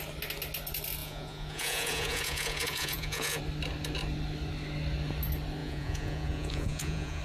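Handling noise from close-up work around a pair of FPV goggles: scattered small clicks, then a dense run of clicking and rattling about one to three seconds in and a few more clicks later, over a steady low hum.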